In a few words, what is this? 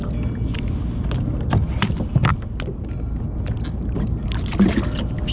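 kayak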